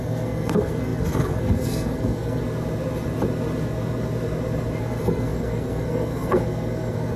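A steady low mechanical hum from running machinery, broken by a few light clicks and knocks.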